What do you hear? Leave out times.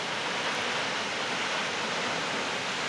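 Spahats Falls, a tall waterfall dropping into a rock canyon, rushing steadily as an even, unbroken wash of water noise.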